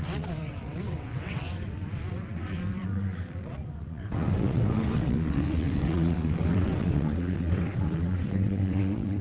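Motocross bikes' engines revving hard on a dirt track, the pitch rising and falling with the throttle. About four seconds in the sound cuts abruptly to a louder, closer engine.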